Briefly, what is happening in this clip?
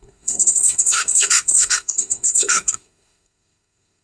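Grey pileated finch singing.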